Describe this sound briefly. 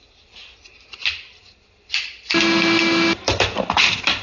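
Sharp knocks and clicks of hard plastic latch parts being handled and set down on a wooden workbench.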